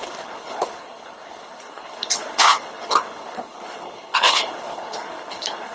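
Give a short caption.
Eating sounds: chewing and crunching food, with sharp clicks and crinkles from chopsticks and plastic food packs being handled.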